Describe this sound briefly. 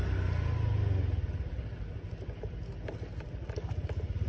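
Honda scooter riding along at low speed, its engine and wind making a steady low rumble.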